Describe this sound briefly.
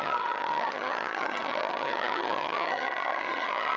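Wrestling audience in a hall: many voices overlapping, chattering and calling out.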